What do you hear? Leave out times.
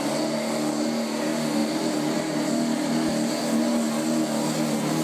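LB7 Duramax 6.6-litre V8 turbodiesel in a dually pickup running hard under load while pulling a weight-transfer sled: a loud, steady engine note that wavers slightly.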